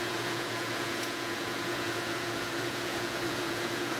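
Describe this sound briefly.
Steady hum and hiss of reef-aquarium equipment, with a constant low tone.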